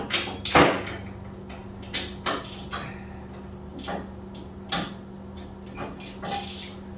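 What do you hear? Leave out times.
Hand wrenches clinking and knocking on a motorcycle's rear axle nuts as they are worked loose.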